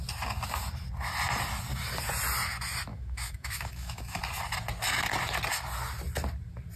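Paper pages of a paperback coloring book rustling and sliding as they are turned and smoothed flat by hand, in several faint soft scrapes.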